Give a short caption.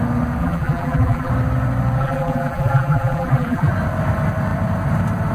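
Scania DC09 five-cylinder diesel engine of a city bus pulling uphill under load, heard from inside the passenger cabin.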